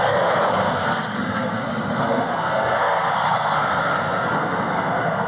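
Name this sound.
jet aircraft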